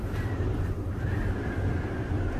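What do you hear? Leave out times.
Steady low rumble and hum of a ski lift running, heard from inside its glass-enclosed car.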